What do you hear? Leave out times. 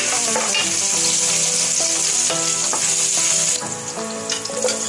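Ginger, onion and garlic sizzling in hot oil in a frying pan while being sautéed, with frequent short clicks and scrapes of a metal ladle stirring against the pan.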